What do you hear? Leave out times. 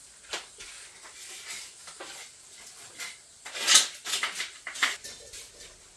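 Spatula scraping and tapping in a wok during stir-frying.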